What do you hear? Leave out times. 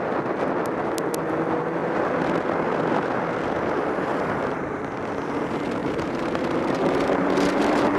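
Snowmobile engine running at speed, its pitch rising and falling slightly with the throttle, under wind rushing over a helmet-mounted microphone.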